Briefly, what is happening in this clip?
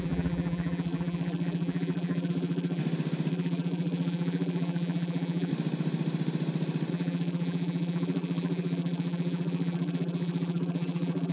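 Motor scooter engine idling steadily with the machine at a standstill.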